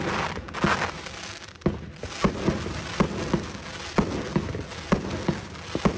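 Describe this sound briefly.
A 200-shot, 500-gram consumer firework cake firing.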